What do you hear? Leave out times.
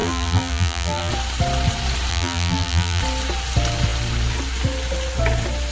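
Minced garlic sizzling in hot olive oil and butter in a frying pan, stirred with a wooden spatula that clicks and scrapes against the pan.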